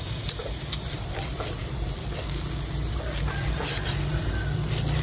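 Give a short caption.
Knife slicing grilled beef on a wooden chopping board.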